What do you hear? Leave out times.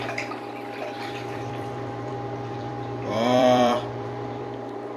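Miniature model toilet flushing from a plastic-bottle tank: water rushes into the bowl and swirls down, drawing a wad of paper towel into the drain. It is a weak flush that its maker expects may clog for lack of power.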